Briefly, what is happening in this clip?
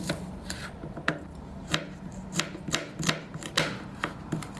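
Kitchen knife slicing red onion and garlic on a plastic cutting board.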